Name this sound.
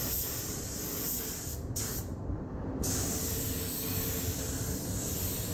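spray gun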